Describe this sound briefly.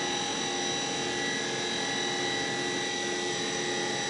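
End mill cutting an aluminum bar on a CNC knee mill: a steady, loud machining noise with held tones.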